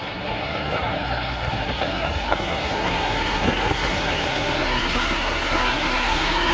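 Motor vehicle running, a steady engine drone over low rumble and road noise, slowly growing louder.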